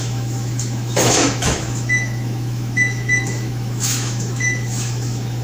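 A brief clatter about half a second in, then an oven's control panel beeping four short high beeps as it is set, over a faint steady hum.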